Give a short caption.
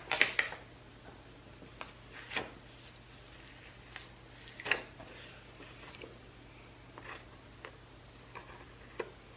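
Small scissors snipping off sticker edges that overhang a paper planner page.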